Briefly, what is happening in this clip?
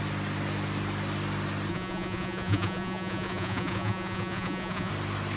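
Water from a floor-standing waterfall fountain sheeting down a clear glass panel and splashing into its pebble-filled reservoir: a steady, even splashing hiss over a steady low hum.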